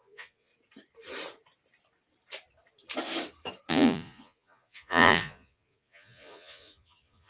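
A woman coughing: one short cough about a second in, then three strong coughs between about three and five and a half seconds in, the last the loudest. Small clicks and mouth noises from eating rice by hand come between them.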